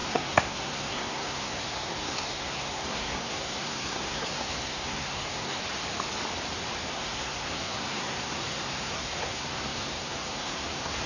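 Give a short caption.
Steady hiss of water.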